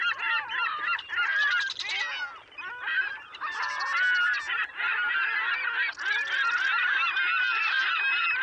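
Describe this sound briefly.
A large flock of birds honking and calling all at once, a dense chorus with a few brief lulls.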